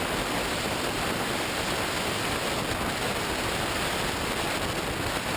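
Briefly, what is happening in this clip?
Steady, loud wind rush on the microphone of a camera mounted on a moving motorcycle, with the motorcycle's running mixed into it.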